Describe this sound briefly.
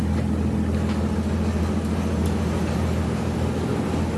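Houseboat's engine running with a steady low drone.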